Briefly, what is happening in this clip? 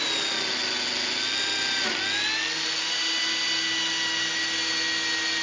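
Lamello Zeta P2 joining machine's motor running with a steady whine while it cuts the P-System groove.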